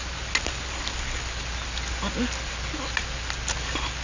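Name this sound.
silence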